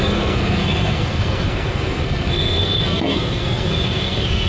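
Compressed air hissing steadily into a car tyre through an air chuck pressed on the valve, with a single sharp knock about three seconds in.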